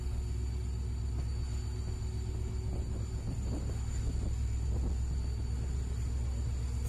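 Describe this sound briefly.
WDP4D diesel locomotive, with its EMD two-stroke engine, passing close at speed with a loud, steady low rumble and hum.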